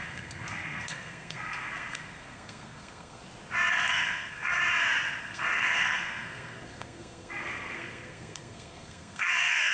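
A crow cawing repeatedly: three faint caws, then three louder ones about three and a half seconds in, another faint one, and a louder caw near the end.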